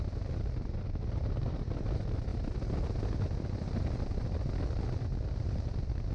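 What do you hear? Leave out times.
Car engine revving up and down as the car is driven hard through an autocross course, under a heavy rumble of wind buffeting the microphone.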